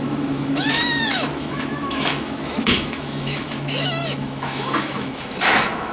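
Newborn Ragdoll kittens mewing: a few short, high cries that rise and fall in pitch, the clearest about half a second in. Near the end a sharp knock, the loudest sound.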